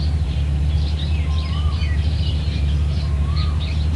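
Small birds chirping and calling again and again over a steady low hum.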